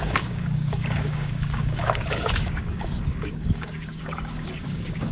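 Kayak paddle strokes through lake water: irregular splashes and dripping, over a steady low hum. A single sharp knock about three and a half seconds in.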